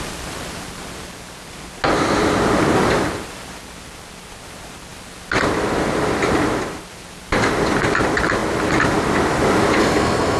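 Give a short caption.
Computer keyboard keys tapped in scattered presses.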